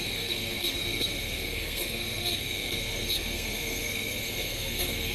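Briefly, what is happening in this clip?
Handheld rotary tool running steadily with a high whine, its spinning bit grinding and thinning down an XPS foam club, with many small scratchy ticks as the bit bites into the foam.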